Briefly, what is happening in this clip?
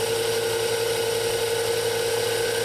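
Vertical milling machine cutting a keyway into a propeller shaft with an end mill.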